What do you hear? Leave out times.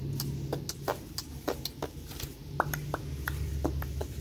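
Alexandrine parakeet flapping its wings while balancing on a moving arm.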